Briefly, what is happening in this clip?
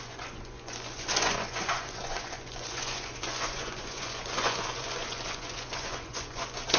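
A white plastic poly mailer crinkling and rustling as it is handled and opened by hand, in a string of irregular crackly strokes.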